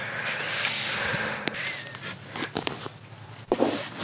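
Handling noise: a soft rustling hiss with a few small clicks, then a single sharp knock about three and a half seconds in, the loudest sound.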